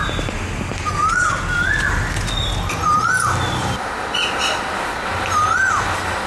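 Crow cawing repeatedly outdoors: about five calls, each rising then falling in pitch, a second or so apart, over a low background rumble that fades out about halfway through.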